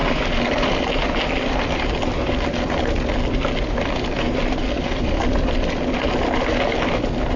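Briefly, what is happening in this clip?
Mountain bike riding along a dirt single-track trail: tyres rolling over packed dirt, with a steady buzzing hum from the bike and small irregular rattles over bumps.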